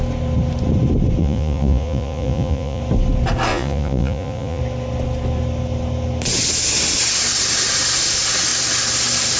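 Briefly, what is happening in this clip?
Plasma cutter cutting a circle out of steel plate with a circle-cutting guide.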